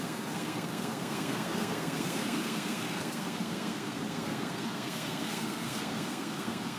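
Pot of water at a rolling boil over a lit gas burner, giving a steady low rushing noise.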